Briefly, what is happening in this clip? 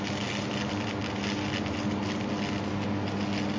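Homemade DC carbon arc lamp burning between carbon rods, powered through a bridge rectifier from a metal halide ballast. It makes a steady hum with a rough, crackling hiss over it.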